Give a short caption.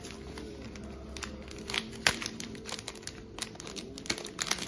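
Bubble wrap and a small plastic jewellery pouch crinkling and crackling as they are unwrapped and handled.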